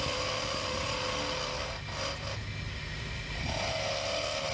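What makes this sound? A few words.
wood lathe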